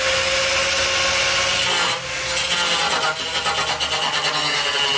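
Corded reciprocating saw cutting through the sheet-metal radiator core support of a car. It runs steadily, stops briefly about two seconds in, then cuts on with a choppier, pulsing sound.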